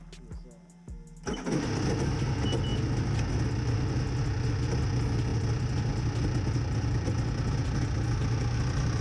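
Yamaha GP1300R WaveRunner's freshly rebuilt 1300 cc two-stroke triple catching about one and a half seconds in, then running loud and steady.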